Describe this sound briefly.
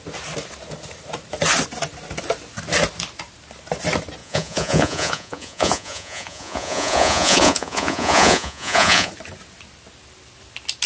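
Cardboard box being opened by hand and slid up off a fire extinguisher.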